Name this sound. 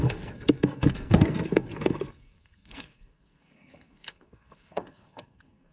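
fish in cooler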